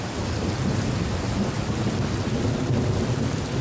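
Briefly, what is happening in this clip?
Steady rain with a long rolling rumble of thunder.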